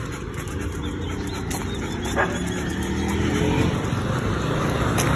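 A motor vehicle's engine hums steadily and grows louder, with a single sharp dog bark about two seconds in.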